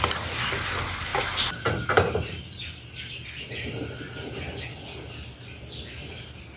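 Chicken and basil sizzling in a frying pan while a wooden spatula stirs it, with a few sharp knocks of the spatula on the pan, for about two seconds. Then the sizzle drops away and birds chirp here and there.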